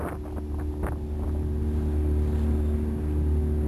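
Wind rumbling on the microphone aboard a sailboat under sail in a fresh breeze, with a steady engine-like hum setting in just after the start and a few short knocks in the first second and a half.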